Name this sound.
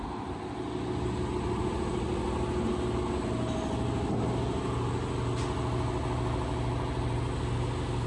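machine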